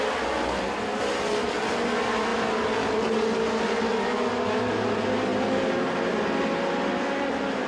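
Several mini stock race cars running laps on a dirt oval: a steady blend of engine drones held at speed, the pitch wavering slightly as the cars pass.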